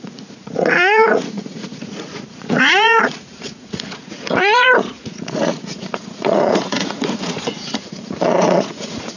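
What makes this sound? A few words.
cat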